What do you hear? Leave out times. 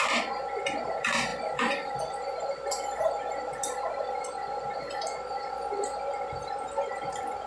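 Metal spoon and fork clinking and scraping on a ceramic plate of rice, a few sharp clinks.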